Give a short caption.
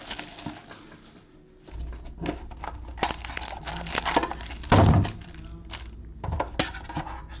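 Metal trading-card tins being handled and opened: irregular knocks and clatters of the tins, with crinkling and tearing of plastic shrink-wrap as the packs are taken out.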